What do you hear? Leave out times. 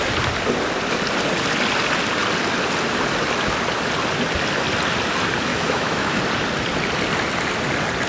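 Steady rush of a river in spring ice drift: fast, rising water carrying broken ice floes past the bank.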